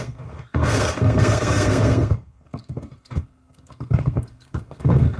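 Yamaha CR-66 Mark II stereo receiver giving loud bursts of static with a low hum, then rapid crackling and popping, as its volume control is worked. This is the scratchy noise of a bad, dirty volume potentiometer.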